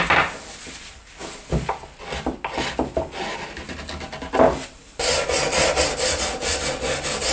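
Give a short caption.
Wood of a mandolin being rubbed down by hand.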